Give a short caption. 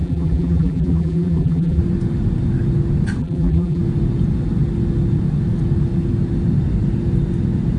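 Airbus A320-200 engine and cabin rumble heard from inside the cabin, steady.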